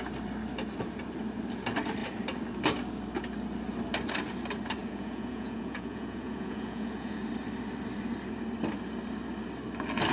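JCB backhoe loader's diesel engine running steadily as the backhoe arm handles a concrete pipe, with scattered clanks and knocks. About ten seconds in comes a louder, half-second burst of rattling.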